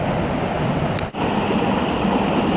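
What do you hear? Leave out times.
Steady rushing of running water, heard as several short clips joined by sudden cuts.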